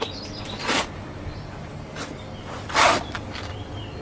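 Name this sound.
ambience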